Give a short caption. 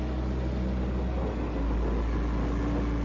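Diesel engine of a heavy construction machine (a backhoe loader) running under load with a deep rumble.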